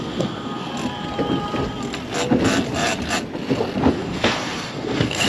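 Big-game fishing reel being cranked against a heavy fish, its gears clicking in uneven spurts, with wind on the microphone.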